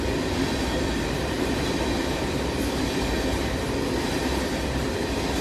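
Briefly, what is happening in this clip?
Covered hopper cars of a freight grain train rolling steadily past at speed: a continuous loud rumble with the clickety-clack of wheels over rail joints.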